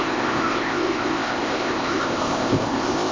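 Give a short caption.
Paris Metro MP 73 rubber-tyred train running through a tunnel, heard from the front of the car: a steady rolling noise with a low hum that wavers slightly in pitch.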